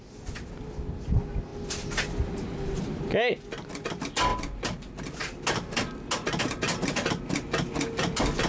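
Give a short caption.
Chevrolet 454 big-block V8 being cranked by its starter in long bursts, with stretches of uneven sputtering between, as it tries to start on stale gasoline poured down the four-barrel carburetor.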